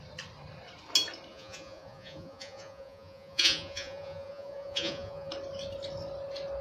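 A metal spoon clinking and scraping against a plate, scooping up rice in scattered light clicks, the sharpest about a second in and again past the halfway mark. A faint steady tone hums underneath from about halfway on.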